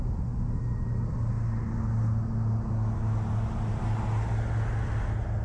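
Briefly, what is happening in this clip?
Car engines droning steadily at motorway cruising speed.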